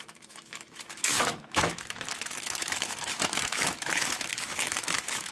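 Zip-top plastic storage bag crinkling and rustling as it is pulled open by hand. It gets louder about a second in, with a couple of sharp crackles.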